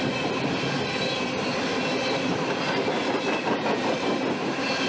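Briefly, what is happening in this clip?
Norfolk Southern freight train's cars rolling past steadily on steel wheels and rails, with a high wheel squeal that comes and goes.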